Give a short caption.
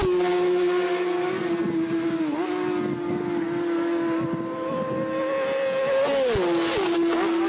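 Racing motorcycles at full throttle flying past one after another, each engine note dropping sharply in pitch as it passes.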